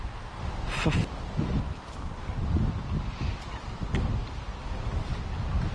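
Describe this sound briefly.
Wind buffeting the microphone, a gusty low rumble.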